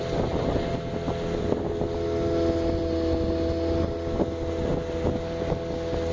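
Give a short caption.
Engine of a small metal motorboat running steadily under way, a constant hum, with wind buffeting the microphone.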